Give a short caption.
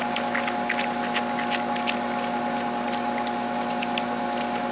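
Newborn kitten suckling on a bottle nipple.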